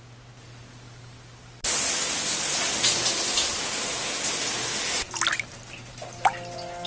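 Shower spray from a wall-mounted showerhead comes on suddenly about one and a half seconds in, runs steadily for about three and a half seconds and then cuts off, leaving scattered drips.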